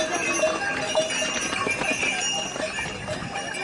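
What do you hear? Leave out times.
Bells on a passing string of pack ponies ringing and jingling over and over, with hooves clopping on the wet stony path.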